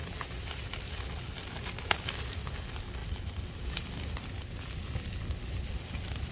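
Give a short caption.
Rice-straw fire burning and crackling.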